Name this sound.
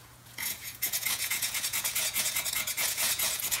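ferro rod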